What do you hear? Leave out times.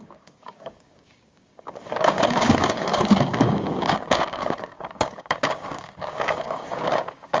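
Rattling and scraping of something travelling along a homemade wooden toy roller-coaster track, many quick clicks as it goes over the slat rungs.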